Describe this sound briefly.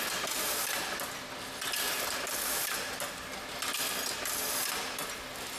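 Crimped wire mesh weaving machine running, its loom mechanism clattering in a steady, even rhythm of sharp metallic clacks as it weaves wire screen mesh.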